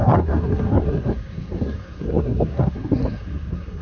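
Strong, gusty wind blowing across the microphone: a low rumbling noise that surges and eases in uneven gusts, strongest just after the start.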